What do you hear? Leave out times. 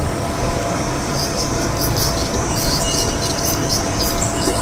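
Insects singing.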